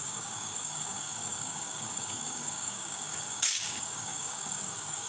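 A steady background hiss, with one short scraping tap nearly three and a half seconds in.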